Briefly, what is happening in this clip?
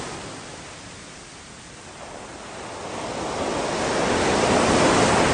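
Sea waves breaking on a beach.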